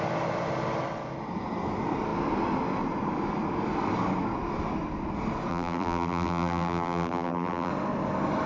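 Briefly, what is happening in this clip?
Off-road engines running loud and steady, the revs rising and falling as a small 4x4 SUV climbs a loose dirt slope, with dirt-bike engines running close by.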